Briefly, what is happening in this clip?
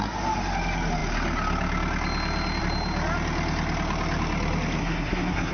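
Mahindra Arjun tractor's diesel engine running as the tractor is driven over the field.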